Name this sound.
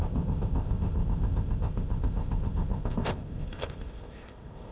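van engine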